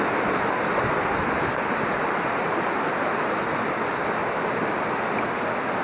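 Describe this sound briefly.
A stream's water running steadily over rocks, a continuous rushing hiss.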